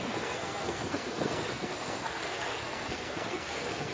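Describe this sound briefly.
Steady rush of water and motor noise of a river cruise boat under way, heard from aboard.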